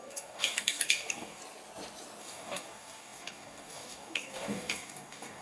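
Small brass valve parts clinking and ticking against each other and the valve body: a quick run of light clicks about half a second in, then a few scattered taps, as the seats are taken out of a tub/shower valve for checking.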